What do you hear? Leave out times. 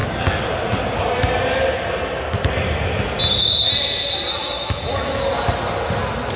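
Basketball bouncing on a hardwood gym floor during a free throw, with indistinct voices echoing around a large gym.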